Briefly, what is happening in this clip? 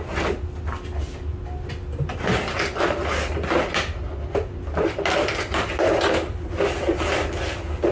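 Handling noise from a black rubber strip being cut, bent and fitted around the base of a floor-cleaning machine: scattered clicks and knocks.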